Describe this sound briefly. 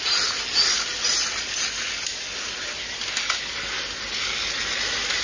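Pull strings of two Mechnimals battle toys yanked in quick succession, each pull a short falling whir.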